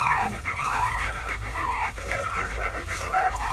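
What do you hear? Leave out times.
A litter of newborn German Shepherd puppies, only hours old, squeaking and whimpering together.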